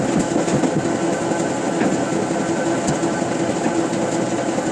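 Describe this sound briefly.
Printing-press machinery running steadily, a constant mechanical hum with irregular sharp clicks and a few louder knocks.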